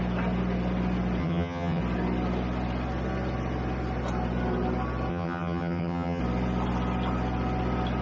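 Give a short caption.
Kubota L4600 tractor's four-cylinder diesel engine running steadily under light load as it slowly pulls a land leveler through asphalt millings.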